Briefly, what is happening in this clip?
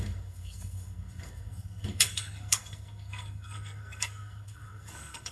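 Light metallic clicks and ticks of nuts being threaded by hand onto steel U-bolts, irregular with a few sharper taps, over a steady low hum.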